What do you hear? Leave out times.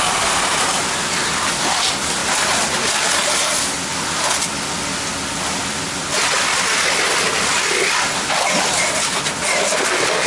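Pressure washer engine running steadily.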